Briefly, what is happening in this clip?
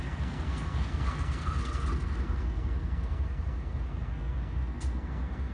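Diesel-electric freight locomotives passing directly beneath, their engines running with a deep, steady rumble that grows louder as the units come under. A few sharp clicks are heard along the way.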